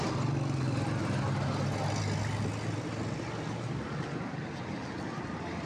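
A motor vehicle engine running close by, strongest in the first half, over steady street traffic noise.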